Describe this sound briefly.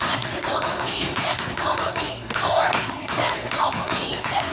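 Hand claps, many and irregular, over the chatter of children's and adults' voices.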